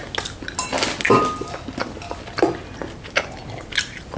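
Chewing sour candy, with scattered short wet mouth clicks and smacks, the loudest about a second in, and a sip from a cup near the end.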